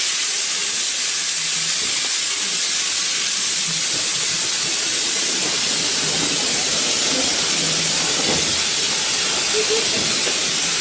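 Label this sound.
steam locomotive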